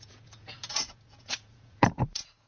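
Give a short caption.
Hand tools and plastic drain parts being handled and set down on a concrete floor: scattered light clicks and knocks.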